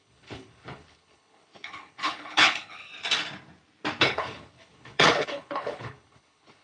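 Kitchen cupboard being opened and shut and ceramic plates knocking and clattering as they are taken out: a series of separate knocks and clinks, loudest about two and five seconds in.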